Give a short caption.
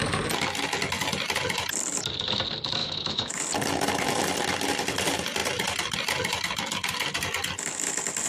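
Dozens of marbles rolling and clattering together down wooden marble-run tracks, a dense, continuous rattle of clicks.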